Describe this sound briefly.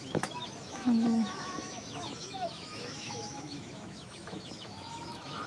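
Chickens clucking.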